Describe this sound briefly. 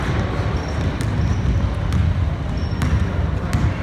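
Basketball being dribbled on a hardwood gym floor: scattered sharp bounces over a steady low murmur of voices in the gym.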